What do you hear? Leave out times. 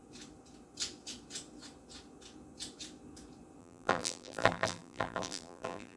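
Kitchen dishes and utensils being handled.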